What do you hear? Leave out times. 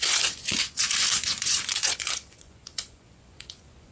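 Small plastic bags of round diamond-painting drills crinkling as they are handled, in faint, irregular rustles with short pauses between.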